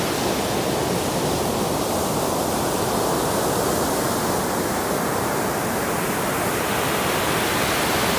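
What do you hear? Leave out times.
Ocean surf washing onto a sandy beach: a steady rushing hiss of breaking waves.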